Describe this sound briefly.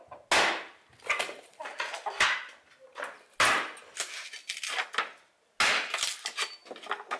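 Hatchet chopping and splitting wooden planks.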